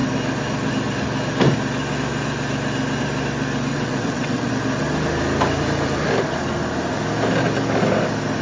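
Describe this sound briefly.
A steady low hum of an idling engine.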